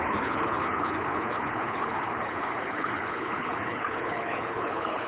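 City street ambience: a steady wash of traffic noise, with a short, faint tick about once a second.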